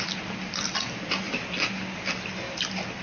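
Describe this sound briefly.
A person eating noodle soup close to the microphone: quiet chewing and slurping of glass noodles and broth.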